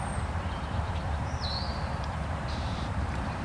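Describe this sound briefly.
Outdoor ambience: a steady low background rumble, with a few faint, short bird chirps scattered through it.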